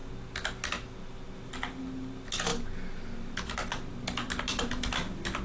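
Typing on a computer keyboard: irregular keystrokes coming singly and in small quick clusters.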